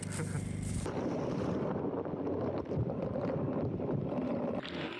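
Small tethered underwater drone in the water of a sea-ice hole: a dense rushing, churning water noise begins about a second in, after a steady hum with hiss. Near the end a steady motor tone joins in, as from the drone's thrusters.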